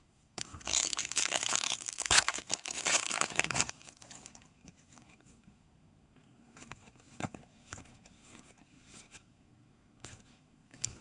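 Foil trading-card pack wrappers crinkling and rustling for about three seconds, then quieter soft clicks and slides of a stack of cards being flipped through by hand.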